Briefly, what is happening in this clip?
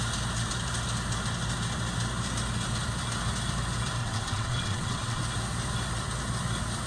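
Laverda M304 combine harvester running while cutting wheat.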